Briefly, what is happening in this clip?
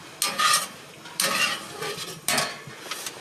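Irregular metal clinks and knocks of cookware being handled around a camp wood stove.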